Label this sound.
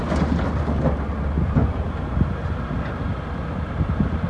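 rock dumping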